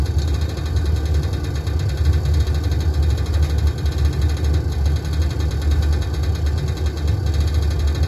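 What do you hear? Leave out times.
Portable gas stove burner running under a kettle: a steady low rumble of flame and heating water.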